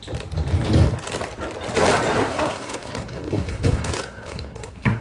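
Clear plastic bag of animal crackers crinkling and rustling as it is handled, with irregular crackly clicks, loudest about two seconds in.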